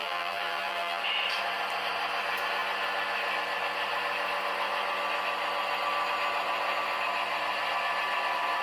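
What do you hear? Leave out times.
HO scale model train running on the layout: a steady diesel engine sound from a DCC sound decoder, with the wheels rattling over the track and a few faint clicks.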